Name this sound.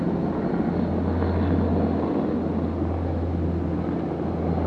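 engine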